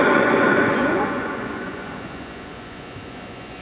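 A public-address announcer's voice echoing through a large indoor stadium and dying away over the first second or so, leaving a low, steady hum of arena room noise.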